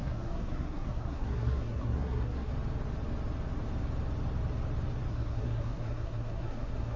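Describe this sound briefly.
SOR CN10.5 bus driving on the road, its diesel engine and driveline running steadily.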